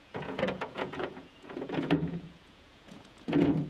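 Footsteps crunching on gravel in three short, loud bursts.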